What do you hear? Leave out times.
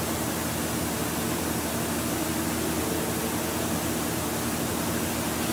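Walter Helitronic Vision CNC tool grinder running inside its closed enclosure: a steady hiss of coolant spraying in the work area over a steady machine hum.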